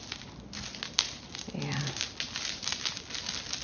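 Small clicks and rustles of a tangled beaded chain necklace being handled in the fingers, with a brief murmur about two seconds in.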